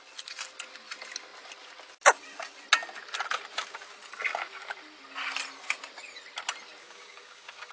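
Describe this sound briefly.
Irregular clicks, taps and light metallic knocks of a screwdriver, screws and the sheet-metal case of a cassette deck being handled during reassembly.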